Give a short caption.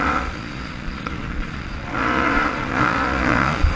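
Motocross dirt bike engine revving up and dropping back again and again as the rider accelerates out of turns and rolls off, heard from a helmet-mounted camera at speed with a constant low rumble under it.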